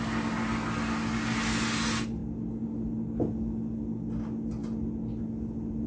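Aerosol can of ready-made ginger foam spraying onto a drink: a hiss that grows louder and cuts off suddenly about two seconds in. A single light knock follows about a second later.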